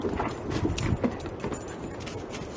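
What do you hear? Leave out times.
Paws and claws of two large dogs, one an Irish wolfhound, knocking and clicking irregularly on wooden deck boards as they walk about.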